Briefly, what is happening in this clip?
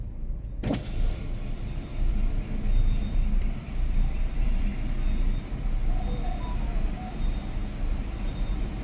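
Slow-moving car heard from inside the cabin: a steady low engine and tyre rumble.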